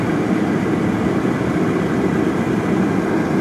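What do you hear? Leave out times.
Steady drone of a car's engine and tyres on a slushy, snowy road, heard from inside the cabin while driving.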